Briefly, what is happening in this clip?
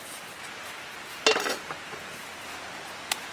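Metal kitchenware clatter: an iron flat roti pan handled over a wood-fire hearth.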